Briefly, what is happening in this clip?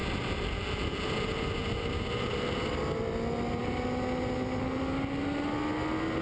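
Kawasaki ZX-9R's 899 cc inline-four at full throttle, heard from a front-mounted camera over heavy wind noise. The engine note climbs steadily and drops sharply at each upshift.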